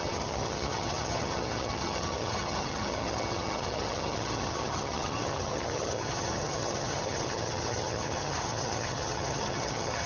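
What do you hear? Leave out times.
Pork slices sizzling steadily on the perforated aluminium plate of a disposable charcoal grill.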